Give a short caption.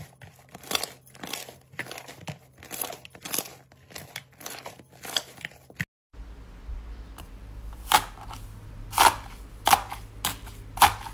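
Hands squeezing, kneading and pressing slime, making a quick series of sharp, wet clicks and pops as trapped air is squeezed out.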